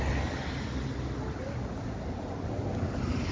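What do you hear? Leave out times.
Cars driving past on a wet road, their tyre noise swelling and fading as each one passes.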